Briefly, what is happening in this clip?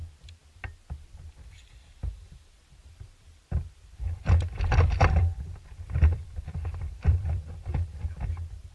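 Irregular low thumps and rumbles from the boat deck and hull as people stand, shift and cast aboard, heard through the boat-mounted camera, with scattered sharp clicks.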